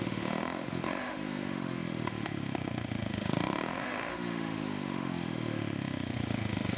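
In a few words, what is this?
motorcycle engine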